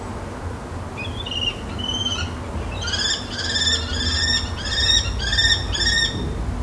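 Common kestrel calling during a squabble between two kestrels over prey. It gives a few short, thin calls, then from about three seconds in a rapid run of about eight repeated calls, nearly three a second.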